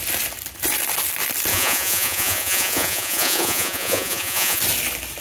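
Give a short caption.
Plastic bubble wrap crinkling and rustling as it is pulled open and handled, in irregular bursts with short pauses.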